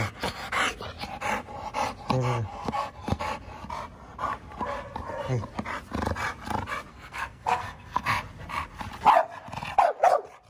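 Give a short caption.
Grey pit bull-type dog panting hard and vocalising in excited short bursts while being petted.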